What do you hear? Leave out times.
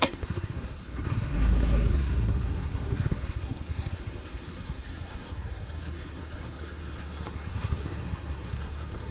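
Suzuki motorcycle engine running steadily at low speed on a rocky dirt track, with a few sharp knocks and rattles from the bike.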